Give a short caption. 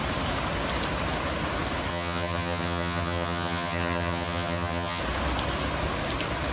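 Steady rain falling, an even hiss throughout.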